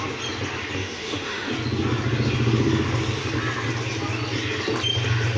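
Birds chirping in the background over a steady low hum.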